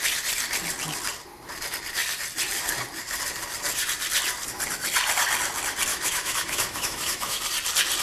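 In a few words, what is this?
swizzle stick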